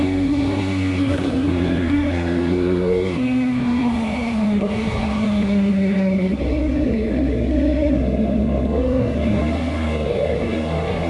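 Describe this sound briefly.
2015 Yamaha R1's crossplane inline-four engine at racing revs, its pitch repeatedly climbing under acceleration and dropping on gear changes and braking as the bike laps the track.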